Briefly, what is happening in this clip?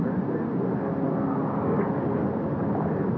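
Steady outdoor background rumble with no distinct events and no club strike.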